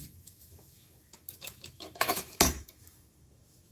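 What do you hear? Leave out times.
Small tools and phone parts handled on a repair bench: scattered light clicks and clatters.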